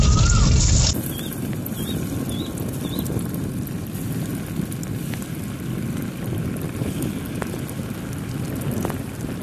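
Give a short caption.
Marinated chicken pieces deep-frying in hot oil in a wok: a steady sizzling hiss of bubbling oil.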